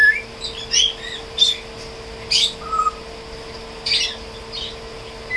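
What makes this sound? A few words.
parrot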